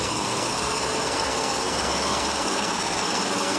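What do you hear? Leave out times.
International 392 V8 in a 1971 International 1210 pickup running after a cold start from 28 years of sitting, fed on fuel poured into the carburetor. It runs steadily.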